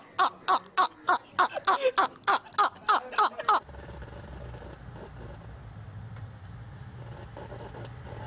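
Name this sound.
laughter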